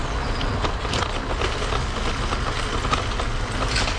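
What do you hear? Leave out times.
Steady, loud rumbling noise from riding a bicycle along a busy city street: wind buffeting the camera's microphone, with road and traffic noise underneath.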